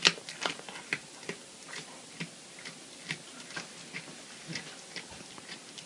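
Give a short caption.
Young tabby cat chewing a baby rabbit's carcass, crunching through its bones: a steady run of irregular sharp crunches and clicks.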